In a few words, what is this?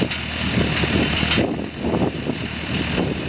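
engine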